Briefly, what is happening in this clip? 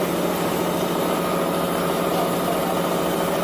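Metal lathe running steadily as it turns a steel roller shaft: a constant machine hum with a steady pitched tone, unchanging throughout.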